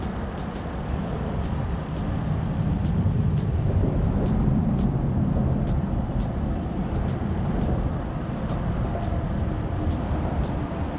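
Fishing reel giving quick, light, irregular clicks, a few a second, as a hooked fish is reeled in on a bent rod, over a steady low rumble that swells a little a few seconds in.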